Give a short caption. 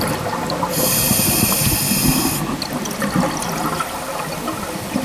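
Scuba diver breathing through a regulator underwater. About five breaths, each a short hiss of inhalation through the demand valve, with the low bubbling rumble of exhaled air between them.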